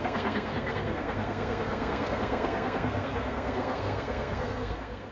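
Steam-hauled train led by LMS Princess Coronation Pacific 6233 Duchess of Sutherland running through at speed, its wheels clicking over the rail joints. The sound fades out near the end.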